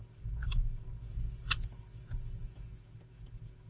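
A few faint, sharp clicks of a computer mouse, two close together under a second in and a stronger one near two seconds in, over a low steady hum.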